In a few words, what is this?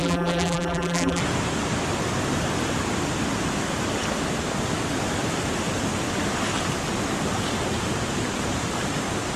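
stream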